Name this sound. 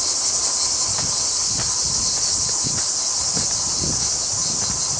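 cicada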